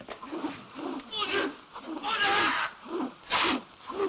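Fight-scene vocal effects: a string of short grunts and shouts, with three louder, harsh yells about a second apart.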